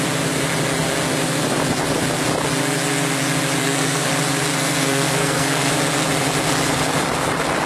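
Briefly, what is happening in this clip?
Camera-carrying RC helicopter's motor and rotor running steadily, heard from on board.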